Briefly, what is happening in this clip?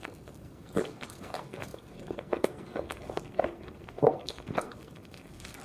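Close-miked eating sounds: a carne asada burrito with rice and salsa being bitten into and chewed, a constant run of small crunchy clicks with a few louder bites.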